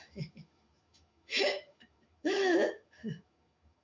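A woman's voice in four short, separate bursts, such as small chuckles or half-spoken sounds. The longest comes a little after the middle, with quiet gaps between them.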